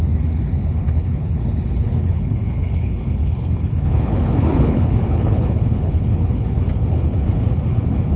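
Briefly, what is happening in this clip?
Cabin noise inside a Tokaido Shinkansen bullet train running at high speed: a steady deep rumble with rushing noise.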